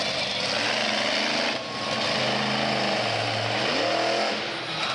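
Virginia Giant monster truck's engine revving up and down as it drives, its pitch sinking low about three and a half seconds in and then climbing sharply.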